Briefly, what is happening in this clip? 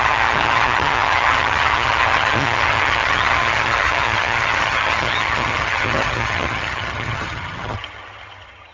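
Applause: a steady crowd of hands clapping that slowly dies down.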